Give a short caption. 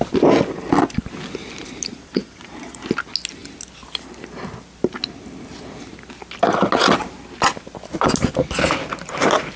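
Close-miked eating: irregular crunchy bites and chewing of a pastry pie topped with Oreo McFlurry ice cream.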